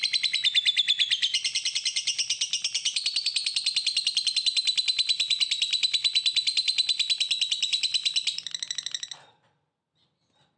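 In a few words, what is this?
lovebird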